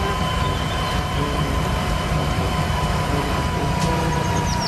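Tractor-mounted snow blower running steadily over the rumble of diesel engines as it throws snow into a dump truck, with a steady high hum on top. A few short high chirps come near the end.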